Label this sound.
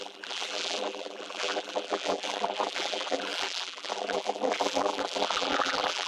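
skis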